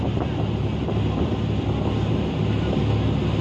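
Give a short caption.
Wind buffeting the microphone on the deck of a fast passenger boat under way, over the steady low drone of its engines and the rush of its wake.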